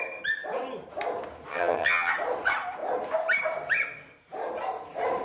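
Pit bulls barking and yelping excitedly in a rapid string of short, high barks, with a brief pause about four seconds in.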